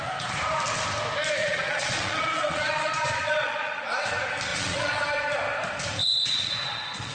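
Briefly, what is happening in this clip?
Volleyballs being hit and bouncing on a hard gym floor, sharp smacks and thuds in the echo of a large hall, under several players' voices calling and chattering at once.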